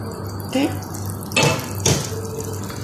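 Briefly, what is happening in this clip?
Steady hiss of a pan of browned onions and spices cooking with saffron milk just poured in.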